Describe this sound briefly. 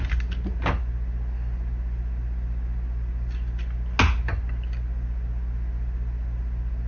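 A few light knocks and taps as small objects, among them a roll of electrical tape, are set down on a tabletop, over a steady low hum.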